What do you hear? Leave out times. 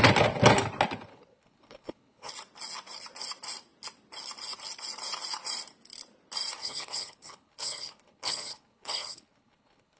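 Small plastic toy doctor-kit pieces clicking and clattering against each other and a clear plastic storage box as they are handled and picked through, in irregular bursts of taps and rattles.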